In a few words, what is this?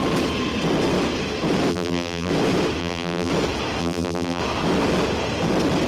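train wagons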